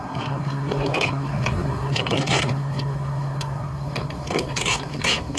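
Sharp metal clicks of bolt hardware being fitted through an aluminium solar panel frame and bracket, and near the end a socket ratchet starts clicking as the bolt is tightened. A steady low hum runs underneath for most of it and fades near the end.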